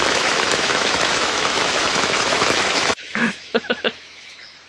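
Heavy rain falling steadily, a dense patter of drops, cut off suddenly about three seconds in. What follows is near quiet with a few short, sharp clicks.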